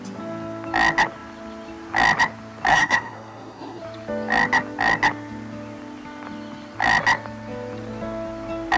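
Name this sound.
frog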